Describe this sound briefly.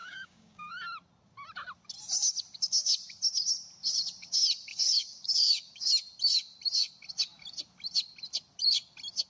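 Newborn macaque screaming: long runs of rapid, shrill, very high-pitched cries.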